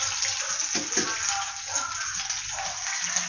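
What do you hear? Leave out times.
Mushroom pakodas deep-frying in hot oil in a kadai: a steady sizzle and crackle, with a few short knocks of a metal slotted spoon against the pan as they are turned.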